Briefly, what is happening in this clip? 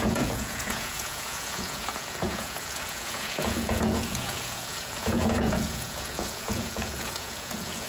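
Shrimp and sauce sizzling steadily in a frying pan.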